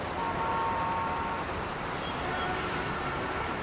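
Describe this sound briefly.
Steady rush of motorway traffic.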